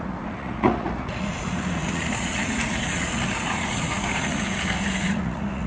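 Aerosol can of whipped cream spraying: a steady hiss of about four seconds that starts and stops abruptly, after a single sharp click about half a second in.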